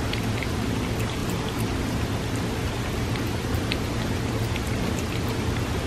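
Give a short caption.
A cat lapping pureed chicken from a paper plate: faint, scattered small wet clicks of the tongue over a low steady room hum.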